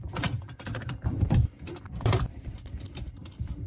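Metal clicks and clinks of channel-lock pliers and a chrome threaded fitting as a dishwasher's Aqua-Stop supply hose is loosened and unscrewed from the angle valve: a string of separate sharp clicks, the loudest two about halfway through.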